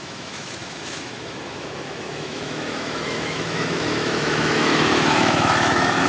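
Motor scooter engine approaching along the road, growing steadily louder over the last few seconds.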